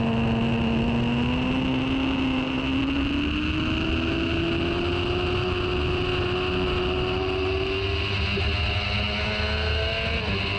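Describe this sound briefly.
Sport motorcycle engine running hard at track pace over steady wind rush.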